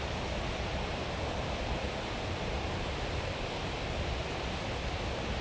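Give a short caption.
Steady outdoor background noise: an even hiss with light rustling, unchanging throughout.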